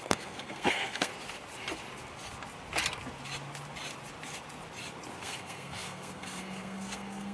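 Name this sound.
radiator hose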